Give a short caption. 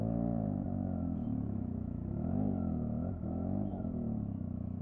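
Motorcycle engine running on the move, its pitch dipping and rising several times as the throttle and speed change.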